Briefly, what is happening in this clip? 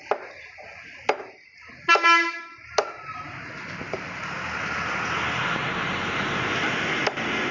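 Heavy cleaver chopping through lamb heads and bone on a wooden block: repeated sharp chops at an irregular pace.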